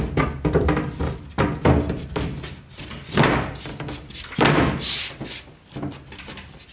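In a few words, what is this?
cordless drill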